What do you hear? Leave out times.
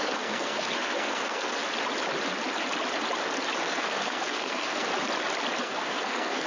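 Shallow stream running fast over and around a rock, water rushing and splashing at a steady level throughout.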